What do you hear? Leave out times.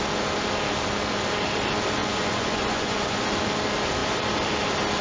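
Electric motor and propeller of an FPV model aircraft, heard through its onboard camera as a steady whine over rushing wind noise.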